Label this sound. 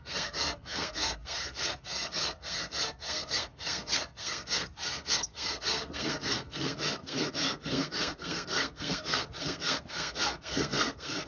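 hand saw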